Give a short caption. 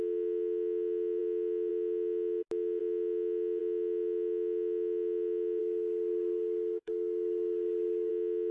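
Telephone dial tone.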